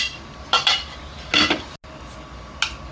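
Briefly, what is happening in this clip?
Metal spoon clinking and knocking against a ceramic bowl as flour is tapped and scraped out of it: a quick run of light clinks.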